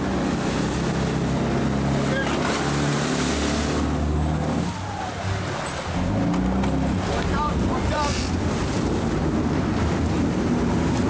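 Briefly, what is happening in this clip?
Boat engine running steadily under the rush and splash of churning water, with short shouts now and then.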